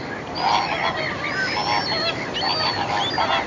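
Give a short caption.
A flock of flamingos calling: a steady chatter of many short, overlapping calls.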